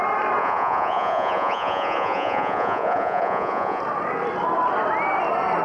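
Arena crowd shouting and cheering, many voices overlapping with high calls rising above them, while a boxer takes a standing count.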